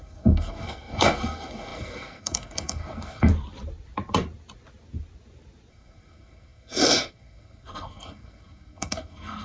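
Laptop keyboard and touchpad clicks, a handful of irregular sharp taps and knocks, the loudest about a second in. A short hiss comes about seven seconds in, and a few softer taps follow.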